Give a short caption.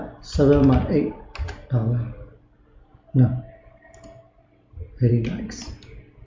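A man's voice in short phrases, with a few sharp clicks of a computer keyboard and mouse between them.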